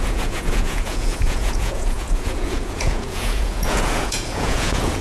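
Hand work with an Allen key on small cap screws in a back plate on a cast-iron machine knee: light rubbing and handling noise with a few scattered sharp metallic clicks.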